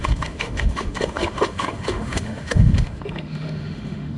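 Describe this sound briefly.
Water dripping and trickling at the edge of a pond, a string of small irregular drips and splashes.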